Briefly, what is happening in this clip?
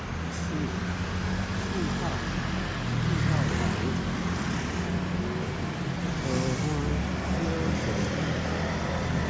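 City street traffic.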